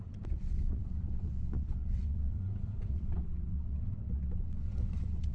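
Campervan engine running at low speed, a steady low hum heard from inside the cab, with a few faint knocks.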